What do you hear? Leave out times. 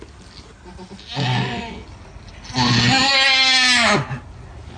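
Alpine doe in labour bleating.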